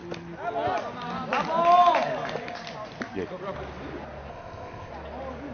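Men's voices shouting out on a football pitch, the loudest a single drawn-out call about one and a half seconds in. A sharp knock sounds just after the start.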